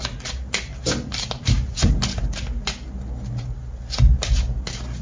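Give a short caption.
A deck of fortune-telling cards being shuffled by hand: a quick, irregular run of card clicks, with a few louder knocks.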